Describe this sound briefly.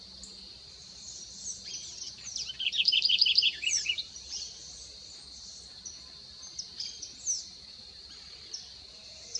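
Southern house wren singing.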